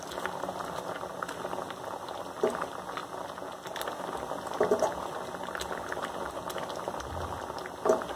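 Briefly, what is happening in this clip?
Thick mirchi ka salan gravy of ground peanuts, sesame, coconut and yogurt bubbling and popping steadily in the pan over medium heat. There are a few louder bumps now and then.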